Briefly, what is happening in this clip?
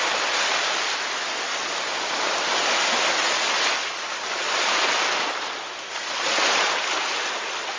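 Small sea waves breaking and washing up over sand close by.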